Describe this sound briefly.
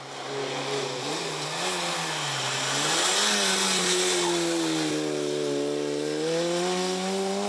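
Peugeot 106 Rally race car's four-cylinder engine revving hard up a hill-climb course, the pitch climbing and dropping again and again with gear changes and corners.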